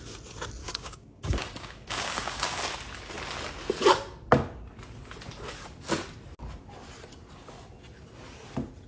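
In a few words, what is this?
cardboard box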